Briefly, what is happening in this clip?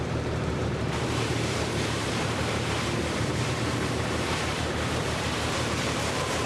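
An engine running steadily at a constant speed, with a rough, noisy rush over it.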